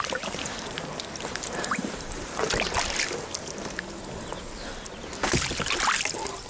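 Light water splashing and sloshing at an inflatable boat's side, with scattered small knocks and rustles, as a live decoy duck is handled in the water among reeds. The loudest splashes come near the middle and again about two-thirds of the way in.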